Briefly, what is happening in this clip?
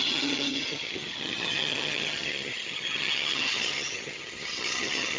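Freight train of empty bogie flat wagons passing close by over a level crossing: a continuous rumble and clatter of steel wheels on the rails.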